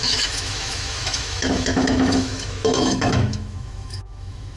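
A spatula stirring and scraping chopped spinach and vegetables sautéing in a metal pot, with sizzling throughout. About three seconds in a glass lid clatters onto the pot, and the sizzle drops to a quieter, muffled hiss under the cover.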